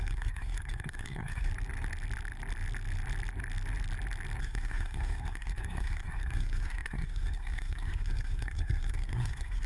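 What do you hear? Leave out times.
Steady, loud road noise of a bicycle rolling along a dirt road, picked up by a camera mounted on the bike: a heavy low rumble from wind on the microphone and tyre and frame vibration, with a constant hiss above it.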